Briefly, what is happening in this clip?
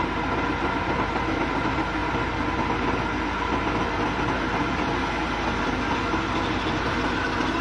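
Heavy earthmoving machine's diesel engine running steadily at close range, a dense, even clatter with steady engine tones.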